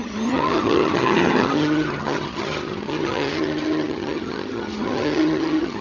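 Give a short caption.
A drift car driven hard, its engine revving up and down over and over with tyres squealing and skidding.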